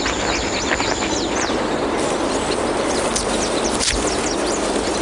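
Outdoor nature ambience: many short, high bird chirps over a steady background hiss, with one sharp click about four seconds in.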